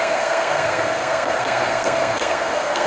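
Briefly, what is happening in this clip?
Sharp metal clicks and ticks of a hand wrench working the cylinder-head fasteners of a Magnum XL91RFS four-stroke glow engine.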